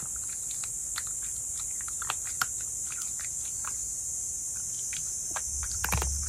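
A cat crunching dry kibble, faint scattered crunches and clicks at an irregular pace, with a quick louder run of clicks about six seconds in.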